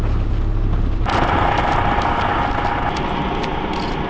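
Low, steady engine and road rumble inside a moving coach bus. About a second in it cuts abruptly to a louder, steady hiss with a faint hum and scattered light clicks.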